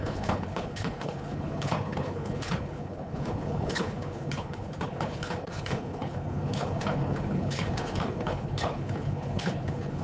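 Two metal spatulas chopping and scraping chocolate ice cream base on the stainless-steel cold plate of a rolled-ice-cream machine: repeated sharp clacks and taps at an uneven pace, over a steady low hum.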